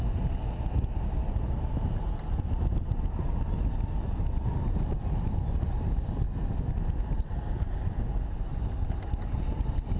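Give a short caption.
Steady rush of airflow buffeting the microphone of a camera mounted on a hang glider's wing in flight, with a faint steady high tone running underneath.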